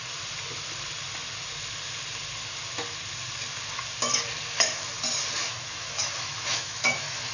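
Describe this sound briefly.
Onion, carrot and cabbage stir-frying in a hot pan with a steady sizzle.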